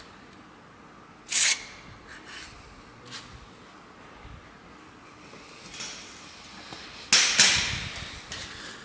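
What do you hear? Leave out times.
A short laugh.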